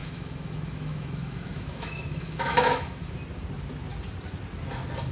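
A motorbike engine running with a steady low hum, and a short sharp clatter about two and a half seconds in.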